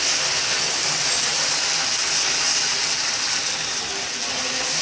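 Rice batter sizzling in a steady hiss on a hot, lightly oiled nonstick pan as it is spread thin with a ladle.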